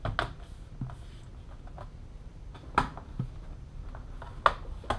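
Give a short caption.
Irregular sharp clicks and taps of small plastic and metal parts and a screwdriver being handled while a Sony Vaio laptop's underside is put back together.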